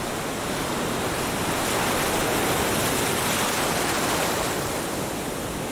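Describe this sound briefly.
Ocean surf.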